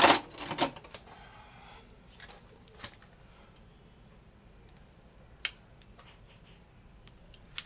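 Metal clinks and knocks from a Honda Vario scooter's cylinder head being handled on the floor: a quick burst of knocks in the first second, then a few single sharp clicks spaced out over the rest.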